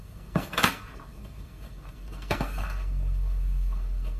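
A few short clatters of a sushi plate being set down on a wooden coffee table, about half a second in. Then a low rumble builds up and runs on.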